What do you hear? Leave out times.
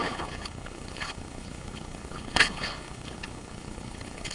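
Loose objects being handled and rummaged through: scattered clinks, rattles and light clatters.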